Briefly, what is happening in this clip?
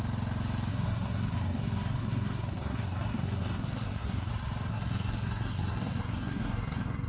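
Scotts 15 hp lawn tractor engine running steadily as the tractor is driven across grass.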